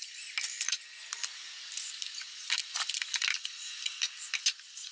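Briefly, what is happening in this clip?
Irregular light clicking and rattling of small hard objects.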